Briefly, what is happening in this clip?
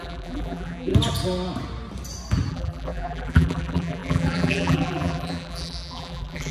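Basketball bouncing on an indoor gym floor during play, with the echo of a large hall, and voices calling out over it.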